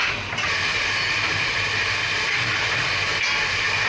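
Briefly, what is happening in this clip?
Small-restaurant ambience: a steady low hum with scattered sharp clinks and knocks of dishes and chopsticks.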